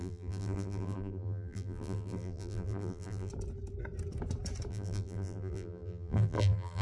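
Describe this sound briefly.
Small dog's claws clicking and scratching rapidly against mirror glass.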